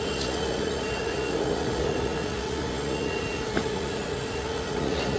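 Hydraulic power unit of a BlueLift B72 compact tracked aerial lift running with a steady hum as the boom telescopes, stopping near the end when the boom movement ends.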